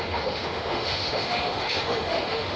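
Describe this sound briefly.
Passenger train carriage running along the track, heard from inside the carriage, with a few sharp clicks from the wheels and voices of people on a station platform.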